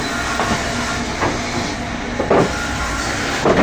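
A few short, irregular wooden knocks and clunks over steady background noise, the loudest about halfway through, two close together near the end: wooden sewing-machine boxes being handled.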